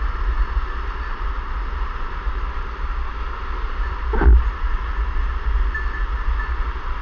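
Steady rush of a whitewater river, with a low rumble underneath and a single knock about four seconds in.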